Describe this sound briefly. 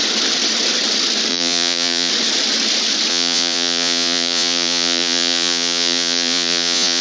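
Drag-racing car engines running steadily: a loud, even, unchanging noise with no revving or sudden events.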